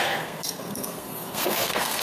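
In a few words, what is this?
canvas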